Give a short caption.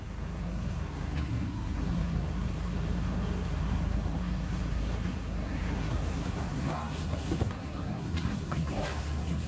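A 2006 Chevrolet's 3.5-litre V6 engine running in a salvage yard, idling and revved up and down a few times.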